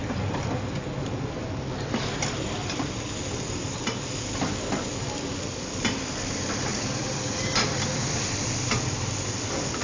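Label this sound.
spatula and wok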